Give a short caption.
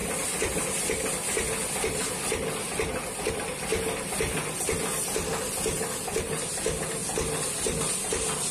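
High-pressure washer jet hissing steadily as it blasts mud off a combine harvester, over the steady hum of the washer's pump.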